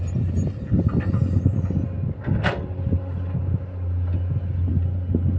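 Diesel engine of an excavator working beside a loaded dump truck, running with a steady low hum, with irregular knocks from the digging and one sharp knock about two and a half seconds in.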